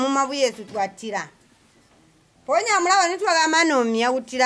Lwiindi Ground, Sinazongwe, Zambia - how to make Saccaranda Drink...
Bina Annet tells us how to produce “Saccaranda Drink” which contains Moringa and lots of sugar ...